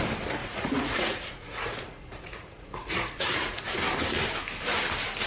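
Large cardboard shipping box being opened by hand: a sharp cardboard knock at the start, then irregular scraping, flapping and rustling as the flaps are pulled back and the packing inside is handled.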